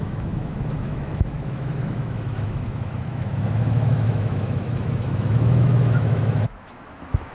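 Lowered black Chevy pickup's engine running as the truck drives up and pulls in to the curb, a steady low drone that grows louder about four seconds in and stops abruptly near the end, followed by a single click.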